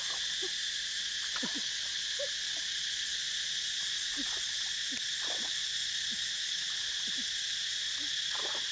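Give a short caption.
Steady insect chorus, strongest in a high band, with frogs giving short calls scattered throughout.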